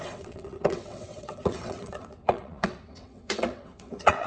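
Diced apple tipped off a plastic cutting board into a glass baking dish: about seven sharp, irregular knocks and taps as the board and apple pieces strike the dish.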